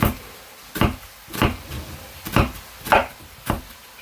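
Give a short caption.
Kitchen knife chopping an onion on a wooden cutting board.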